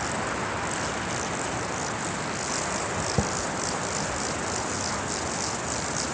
Bonneval-sur-Arc, France - Torrent in the Alps
Mountain Alps summe locusts and air and torrent Arc.
by F Fayard - PostProdChahut
Tascam DR44
France métropolitaine, France, August 2016